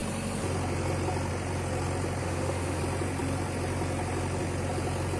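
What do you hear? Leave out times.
Diesel engine of a JCB 3DX backhoe loader running under hydraulic load while loading soil, with a tractor's diesel engine running alongside.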